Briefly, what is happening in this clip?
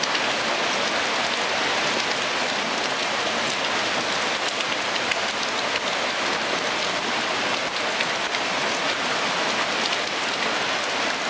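Heavy rain pouring steadily onto a lawn, a paved driveway and parked cars: an even hiss full of fine pattering drop ticks.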